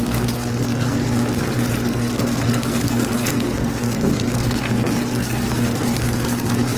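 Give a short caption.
Thick homemade barbecue sauce being stirred with a wooden spoon in a steel pot, wet liquid sounds over a steady low hum.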